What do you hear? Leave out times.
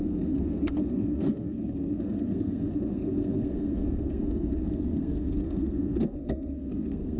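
Steady low rush of wind buffeting the microphone, mixed with tyre and road noise from a bicycle being ridden along pavement.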